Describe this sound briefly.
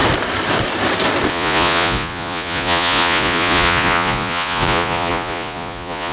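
Footsteps crunching through snow and a plastic sled scraping over it, with crackly rustling and wind on the microphone, gradually getting quieter.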